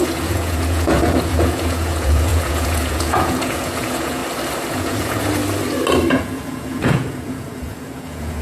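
Wooden spoon stirring a thick chicken curry simmering in a pot, over the steady bubbling of the sauce, with a few sharp knocks of utensils on the pot. The two loudest knocks come about a second apart in the second half, as a glass lid is set on the pot.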